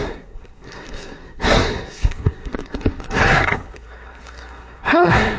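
A person breathing heavily twice, then a groan that falls in pitch about four and a half seconds in: the pained sounds of a motorcycle rider who has just crashed and is hurt.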